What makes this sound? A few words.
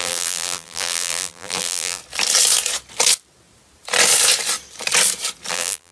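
slime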